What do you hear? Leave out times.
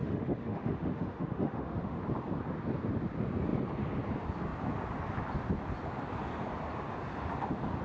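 Road traffic passing close by, a steady rush of tyres and engines, with wind noise on the microphone.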